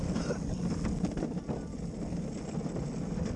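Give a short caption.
Luge cart wheels rolling at speed down a wet asphalt track: a steady, loud rolling noise that rises and dips slightly through the bends.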